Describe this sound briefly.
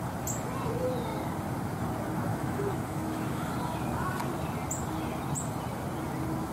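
Outdoor garden ambience: birds chirping and calling now and then over a steady background hiss, with a faint low steady hum underneath.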